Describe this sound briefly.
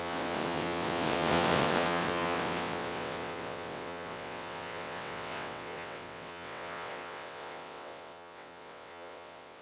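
Ocean surf breaking on a sandy beach.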